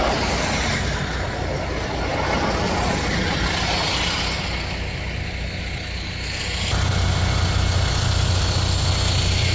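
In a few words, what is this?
traffic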